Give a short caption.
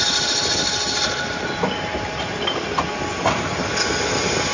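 CNC lathe cutting tool turning a spinning cast-aluminium motorcycle wheel hub.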